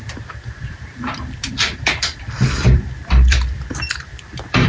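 Scattered clicks and knocks, with dull thumps a little under three seconds in, again about half a second later, and a sharper one near the end.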